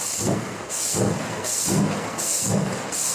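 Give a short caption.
Six-track T-shirt plastic bag making machine with automatic punching, running in steady production.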